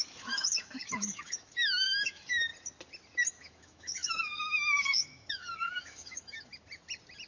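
African wild dogs giving their high, bird-like twittering calls: a run of short chirps mixed with several longer, wavering whines. They are begging calls, soliciting regurgitated meat.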